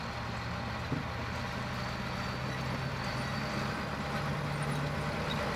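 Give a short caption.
Diesel engine of a New Holland tractor running as it drives up, towing a Bunning muck spreader.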